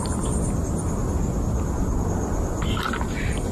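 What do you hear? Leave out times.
A steady low rumble.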